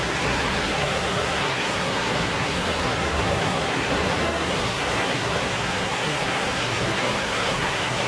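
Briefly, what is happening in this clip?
Steady rushing noise of running water around a theme-park ride boat, with faint voices underneath.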